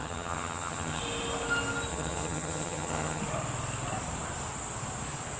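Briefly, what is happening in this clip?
A steady, high-pitched chorus of insects, crickets by the sound of it.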